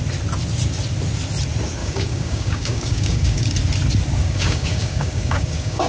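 Low wind rumble on the microphone with scattered small clicks and scratches from a knife cutting fruit by hand, and one short louder sound about six seconds in.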